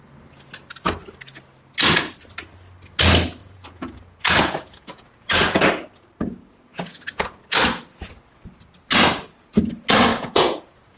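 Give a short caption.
Steel mesh being fitted into a heater box.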